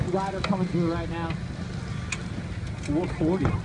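People's voices calling out in two stretches, one in the first second and a half and one near the end, over a steady low hum.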